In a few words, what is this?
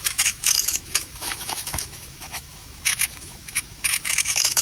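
pinking shears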